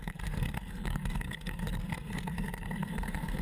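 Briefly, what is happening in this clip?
Electric motor and gear drivetrain of an Axial Wraith RC truck running steadily, picked up by a camera mounted on the truck, with many small knocks and rattles as it drives over the ground.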